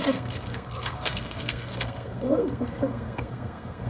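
Small cardboard toy box being torn open by hand, with scratchy tearing and the crinkle of its plastic wrapper, busiest in the first second and a half.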